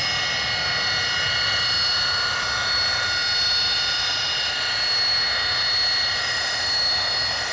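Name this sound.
jet engine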